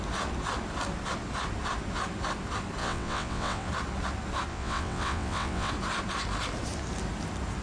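Paintbrush scrubbing paint onto a canvas board in short quick strokes, about three or four a second, which stop about six and a half seconds in. A single sharp click near the end.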